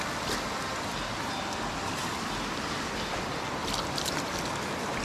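Steady rushing of river water around a wader, with some wind on the microphone and a few light clicks about three and a half seconds in.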